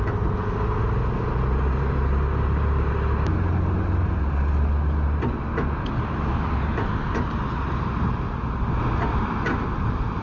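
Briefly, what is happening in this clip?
Car towing another car on a strap at low speed: a low engine drone that rises and falls with road noise, and scattered sharp clicks and knocks throughout.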